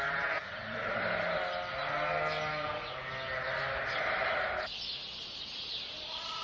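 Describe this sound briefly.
Sheep and lambs bleating.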